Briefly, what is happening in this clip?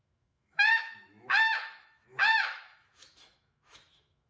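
Ya Ya Calls 'Traffic Control' snow goose call blown by mouth.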